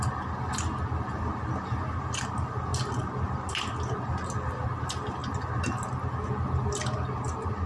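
A person biting and chewing an egg tart, with soft, scattered mouth clicks and smacks; the loudest comes about three and a half seconds in. A steady low hum sits underneath.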